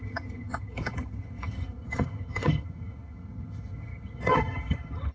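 A car's hazard-light flasher ticks about three times a second and stops about half a second in. A couple of sharp clicks follow, then a single short car-horn toot near the end.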